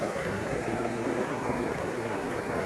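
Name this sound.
ocean surf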